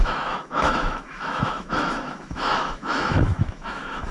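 A hiker breathing hard and fast from climbing a steep trail under a load, at about one breath a second, with a few sharp knocks.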